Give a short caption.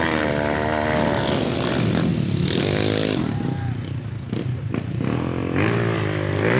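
Dirt bike engine revving hard under load on a steep dirt climb, its pitch rising and falling again and again as the throttle is worked.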